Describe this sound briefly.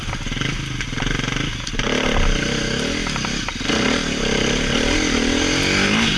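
Dirt bike engine revving up and down over and over while it is ridden, with short knocks and clatter from the bike over rough ground and brush.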